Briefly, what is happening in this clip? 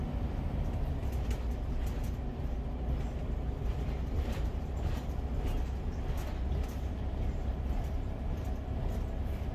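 Scania DC9 9.0-litre diesel of an East Lancs Omnidekka double-decker bus, heard from the lower-deck saloon.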